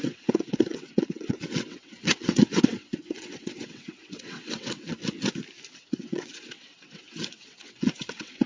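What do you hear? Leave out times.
Packaging crinkling and rustling as it is pulled and torn open by hand, a steady run of sharp crackles throughout.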